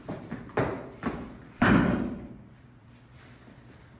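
Quick scuffs and light thumps of bodies grappling and striking on a padded martial-arts mat, ending in one loud thud about two seconds in as a man is hip-thrown down onto the mat.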